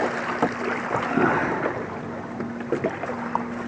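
Light knocks and rattles of fishing gear being handled on a kayak, over a steady rushing background. A faint low hum drops out and comes back.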